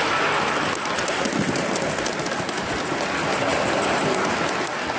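Live-steam model steam locomotive running past with a train of coaches: a steady hiss with fine crackling ticks from steam and wheels on the track.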